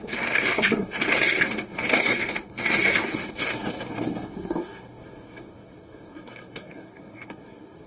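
Plastic film-processing spiral (Russian 16/35×100 PRO double spiral) being wound by twisting its centre knob to load 16 mm film: short bursts of rapid clicking, about five of them, one for each twist. They stop about halfway, and a few faint clicks follow.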